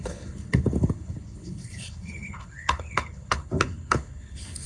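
Board-game pieces tapped quickly from field to field across a Mensch ärgere dich nicht board: a string of light, uneven clicks and taps.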